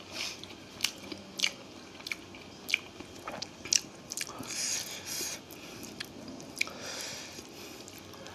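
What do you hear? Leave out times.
Close, clip-on-microphone mouth sounds of a man eating rice and katla fish curry by hand.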